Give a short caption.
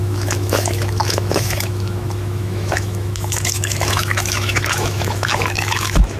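Goldendoodle chewing and biting rare steak close to the microphone: irregular wet smacks and chewing clicks over a steady low hum.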